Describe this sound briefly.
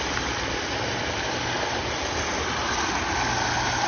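Steady rush of water from a small artificial waterfall splashing into a shallow pond, with a low rumble underneath.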